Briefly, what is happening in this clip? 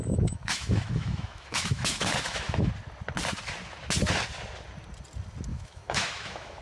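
Shotgun shots, about a dozen, irregularly spaced and of varying loudness.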